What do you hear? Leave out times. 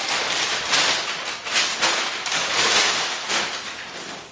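A large folded paper road map being unfolded, shaken and handled: continuous loud crinkling and rustling paper.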